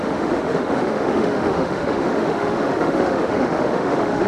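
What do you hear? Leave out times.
Loud, steady wind rush and buffeting over a motorcycle-mounted camera's microphone at road speed, full of sharp crackles, with the Honda VFR750's engine and tyre noise mostly buried under it.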